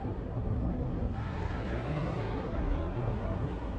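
Wind buffeting the microphone over the steady rush of choppy sea water.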